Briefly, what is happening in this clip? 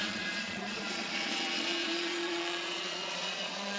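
Racing go-kart engines running at high revs as karts pass on the circuit, a steady drone of more than one engine.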